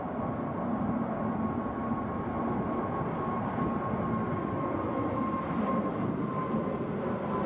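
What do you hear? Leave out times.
Boeing 777-300ER's two GE90-115B turbofans at climb thrust just after takeoff, passing overhead.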